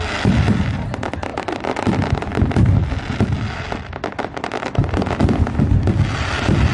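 Fireworks barrage: many shells bursting close together, with dense rapid crackling over repeated deep booms.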